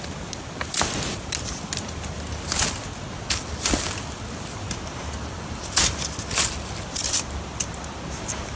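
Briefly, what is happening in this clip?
Knife scraping and cutting along a long green sapling, trimming off twigs and bark: short sharp scrapes at irregular intervals.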